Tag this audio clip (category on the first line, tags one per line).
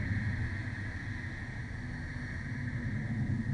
Soundscapes > Nature
alice-holt-forest
field-recording
modified-soundscape
natural-soundscape
nature
raspberry-pi
soundscape